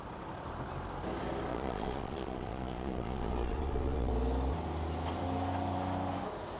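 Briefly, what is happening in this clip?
Heavy diesel engines of a backhoe loader and a dump truck running, revving up and down with the engine pitch rising and falling as the machines work.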